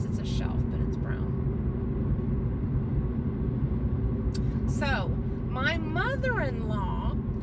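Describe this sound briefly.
Steady road and engine noise inside a moving car's cabin: a low drone.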